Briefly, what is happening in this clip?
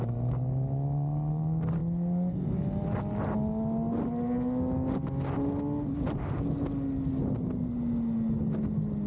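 Honda CB500 parallel-twin motorcycle engine under way. Its note holds steady, dips.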